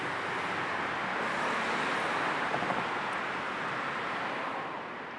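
Steady rushing noise of road traffic, easing off a little near the end.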